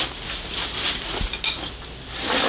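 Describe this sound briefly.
Ceramic floor tiles being pried up and broken out by hand with a hand tool. Long stretches of scraping and crunching tile.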